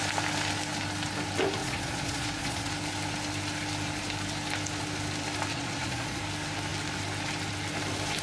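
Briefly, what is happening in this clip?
Sliced onions frying in hot oil in an iron kadai.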